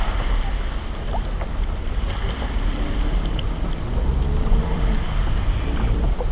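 Wind rumbling on the microphone over water lapping against a plastic sit-on-top kayak hull as it drifts on a lake, with a few light knocks.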